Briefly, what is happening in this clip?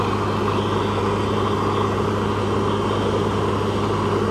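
Truck-mounted borewell drilling rig running steadily as it drills, its engine giving a constant low hum under an even mechanical noise.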